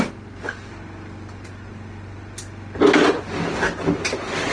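A long cardboard box being handled: a knock at the start, then about three seconds in a loud thump as the box is turned over and set down flat, followed by cardboard scraping and rustling.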